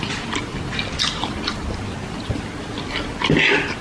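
Close-miked chewing of soft, creamy pasta, with small wet mouth clicks scattered through. A louder, brief sound comes near the end.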